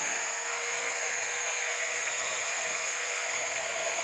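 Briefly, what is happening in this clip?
Electric drill mounted in a stand as a homemade drum sander, its motor running at a steady whine while the small sanding drum rubs along the edges of fibreboard cut-outs.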